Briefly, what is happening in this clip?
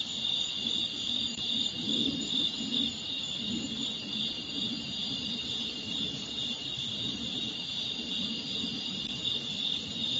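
Night chorus of crickets: a steady, slightly pulsing high trill.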